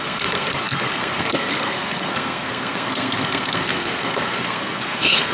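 Computer keyboard keys being typed in two quick irregular runs of clicks, a short username and then a password, with a brief pause between them.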